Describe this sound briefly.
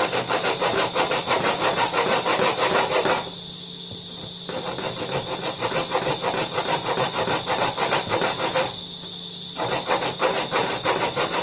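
An ear of corn being grated on a metal grater: a fast scraping rasp in long runs, broken by short pauses as the cob is repositioned.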